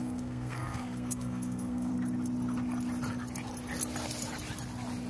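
Dogs playing rough together, with short dog vocal sounds over a steady low hum. A few sharp clicks sound about four seconds in.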